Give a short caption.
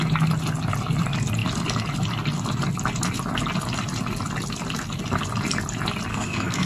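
Tomato sauce with sausages and eggs simmering in a frying pan: a steady bubbling full of small, quick pops.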